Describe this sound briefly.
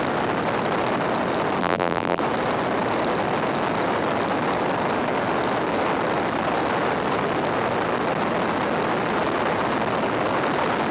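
Walter Minor inverted inline six-cylinder aero engine of a Zlin Z-326 Trener Master running steadily in cruise, with its propeller, heard through heavy wind noise on the microphone.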